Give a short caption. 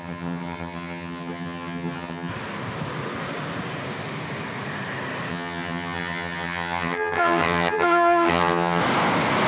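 A GWR passenger train approaches and its running noise builds steadily.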